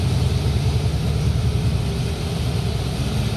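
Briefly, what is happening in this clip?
2014 Harley-Davidson Fat Boy's air-cooled Twin Cam 103 V-twin idling steadily through a Screaming Eagle aftermarket exhaust, a deep, low-pitched sound.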